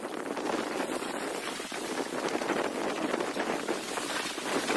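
Small wind-driven waves lapping and splashing close by: a steady, dense crackling hiss of water.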